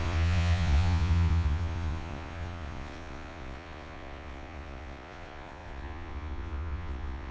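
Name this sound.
vehicle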